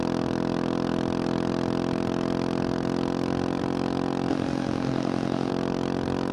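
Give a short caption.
2021 Husqvarna 701 Supermoto's single-cylinder four-stroke engine, fitted with a Wings exhaust, running at a steady cruise while riding.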